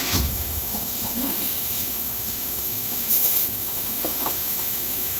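Water from a kitchen sink sprayer spraying onto a hanging plant in the sink, a steady hiss with a brief louder burst about three seconds in.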